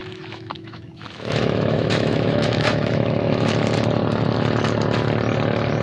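Light rustling and clicks of plastic bags and snack packets being handled. About a second in, a loud, steady motor drone starts suddenly and holds evenly.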